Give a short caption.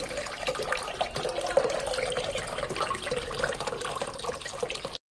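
Water from a small submersible fountain pump's jet falling back into a basin of water: a steady splashing and trickling.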